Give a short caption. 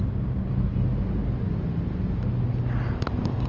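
Steady low rumble of wind on the microphone.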